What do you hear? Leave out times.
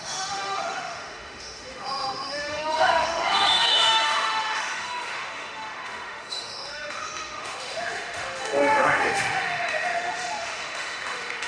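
Volleyball match sounds in an echoing gymnasium: players calling and spectators talking throughout, with the ball being struck and hitting the floor.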